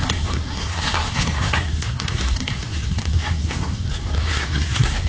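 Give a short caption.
Paper sticker sheets being handled and a letter sticker peeled off its backing: irregular crinkling and tearing rustles.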